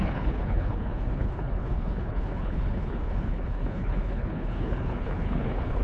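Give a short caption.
Motor vehicle on the move: steady engine and road rumble.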